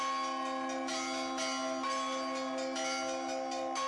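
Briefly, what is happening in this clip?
Orthodox church bells rung by hand from ropes. A single deep bell rings first.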